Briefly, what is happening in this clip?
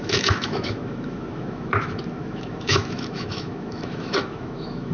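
Kitchen knife slicing through a bundle of chives and striking a wooden chopping board.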